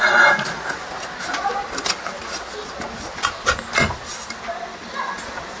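Gloved hands handling a ceiling fan's wiring and canopy cover as it is slid up the downrod to the ceiling: faint rustling, a few light clicks, and one sharp knock about four seconds in.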